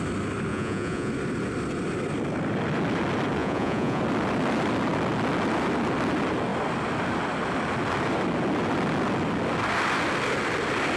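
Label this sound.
freefall wind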